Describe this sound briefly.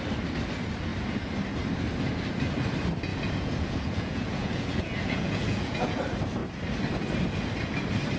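Freight train passing.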